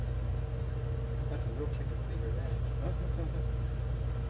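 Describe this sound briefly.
Battered chicken strips frying in hot olive oil in a pan, a steady sizzle as pieces are laid into the bubbling oil, over a steady low mechanical hum.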